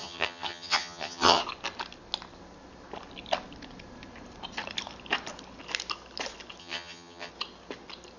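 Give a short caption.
A person slurping spicy ramen noodles out of broth and chewing, close to the microphone.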